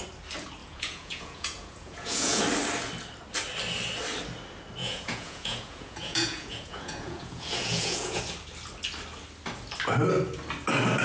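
Noodle soup being eaten: slurps of noodles and broth, with spoons and forks clinking against ceramic bowls. The loudest sounds come about ten seconds in.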